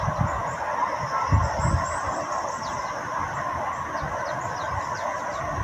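Wind gusting on the microphone a few times in the first two seconds, over a steady faint city hum, with many short, high bird chirps throughout.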